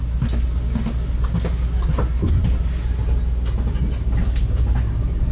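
Inside the carriage of an Alstom Coradia Lirex X61 electric multiple unit: a steady low rumble with scattered clicks and knocks.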